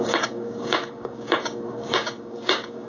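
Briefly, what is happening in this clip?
Chef's knife slicing a cucumber on a cutting board.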